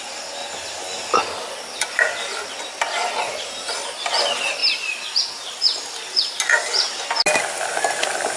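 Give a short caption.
Metal ladle stirring chunks of food in a simmering aluminium pot on a portable gas stove, with a few sharp knocks of the ladle against the pot.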